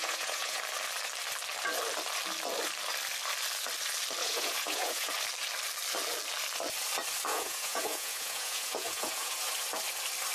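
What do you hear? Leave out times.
Buff (buffalo-meat) curry sizzling as it fries in hot oil in a pan.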